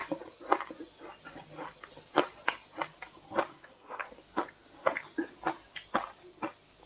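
Shaved ice dusted with matcha powder being crunched between the teeth, a steady run of sharp crunches at about two a second.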